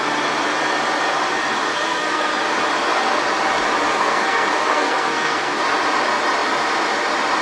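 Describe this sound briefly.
Upright vacuum cleaner running steadily as it is pushed over carpet, a constant motor whirr with a low hum.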